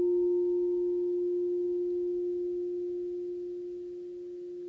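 The long ringing of a struck bell-like metal instrument: one strong low steady note with fainter higher overtones, slowly fading.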